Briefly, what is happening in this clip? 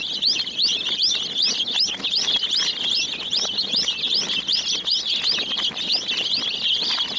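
A large flock of baby chicks peeping nonstop, a dense chorus of many overlapping high, rapid cheeps.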